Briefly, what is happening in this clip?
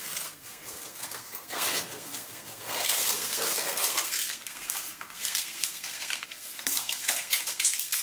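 Hard plastic clicks and knocks as DJI Mini 3 Pro batteries and their charging hub are handled and set down on a table.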